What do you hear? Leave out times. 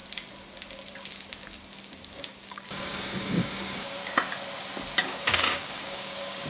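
Dry white wine sizzling and crackling in a hot pan with chopped shiitake mushrooms, many small pops as it bubbles and reduces.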